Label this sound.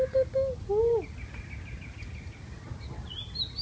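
bird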